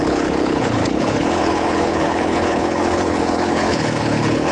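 Dual-sport motorcycle engine running steadily while riding along a gravel dirt road.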